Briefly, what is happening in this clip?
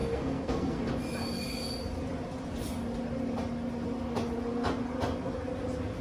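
Inside the cab of a 1960s electric railcar rolling through a curve: steady running rumble with wheel squeal.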